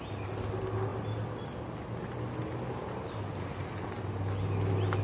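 Small birds giving a few short, high chirps in the woods, over a low steady hum that grows louder near the end.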